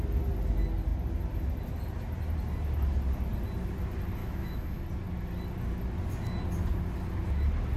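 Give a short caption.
Scania Omnicity single-deck bus heard from the passenger saloon: a deep engine drone under load, overlaid by the whine of its ZF automatic gearbox.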